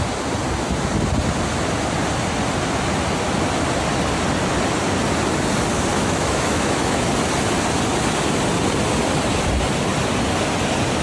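Rushing mountain river in spate, white water pouring over rocks with a steady, loud roar of running water.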